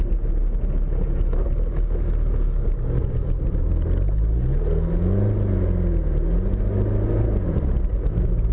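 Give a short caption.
Off-road 4x4's engine running under load, heard close up from the bonnet, its pitch rising and falling again and again as the throttle opens and closes over the rough trail, over a steady low rumble.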